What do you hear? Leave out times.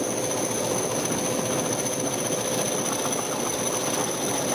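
English Electric Class 20 diesel locomotive on the move, its eight-cylinder engine running steadily with its characteristic clattering 'chopper' beat over the sound of the wheels on the rails.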